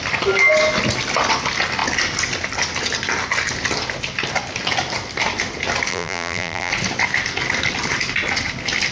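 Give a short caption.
Two pit bulls chewing and tearing raw duck quarters: wet smacking and crunching in a dense, irregular run of small clicks.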